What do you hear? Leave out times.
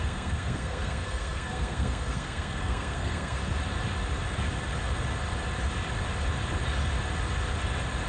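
Steady rumbling noise, a deep rumble under a hiss, slowly growing a little louder.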